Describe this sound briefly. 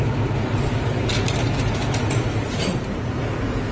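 Steady low hum of kitchen ventilation, with a few light clicks and taps.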